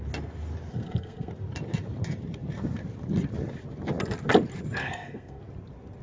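Sailboat rigging being handled as the adjustable backstay is freed from the lowered mast: an uneven run of small clicks and taps from the wire, lines and metal fittings, with a louder clatter about four and a half seconds in.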